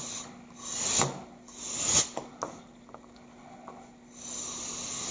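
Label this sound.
compressed air can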